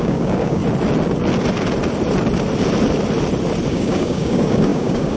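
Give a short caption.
Wind blowing across the microphone over surf breaking on the shore: a steady, heavy rumbling rush with no pauses.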